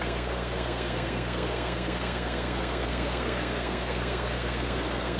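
Steady splashing and sloshing of a large herd of cattle wading through a shallow creek.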